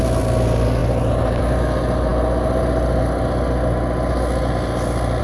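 Fendt 412 tractor's diesel engine running steadily under load while pulling a square plough, gradually getting quieter.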